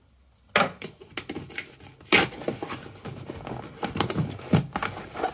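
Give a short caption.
Packing tape on a cardboard parcel being sliced with a folding knife and torn open, with the cardboard rustling and knocking as the box is turned over and its flaps are pulled. The sound comes as irregular scrapes, rips and knocks.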